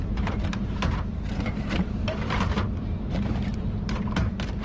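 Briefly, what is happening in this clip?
Bottles of Starbucks iced coffee being handled and set onto cooler shelves.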